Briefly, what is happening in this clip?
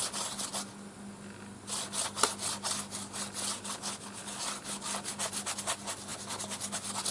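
Flat paintbrush stroking wet paint back and forth across a paper page in quick, even strokes, blending the colours.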